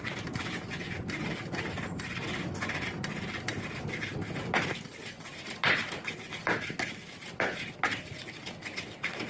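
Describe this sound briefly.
Wooden pestle mashing red chilli in a small steel bowl.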